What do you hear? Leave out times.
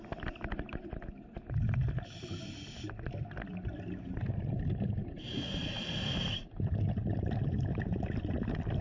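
A scuba diver breathing through a regulator underwater.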